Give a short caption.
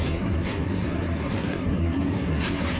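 Kittens pawing and digging in granular cat litter in a cardboard box: a string of short, dry raking scratches over a steady low hum.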